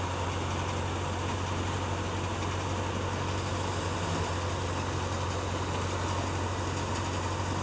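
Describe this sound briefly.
Tractor-driven thresher running steadily while crop stalks are fed into it: the Al-Ghazi tractor's diesel engine and the thresher's drum make a continuous low drone with a steady hum.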